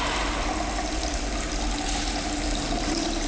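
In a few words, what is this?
room noise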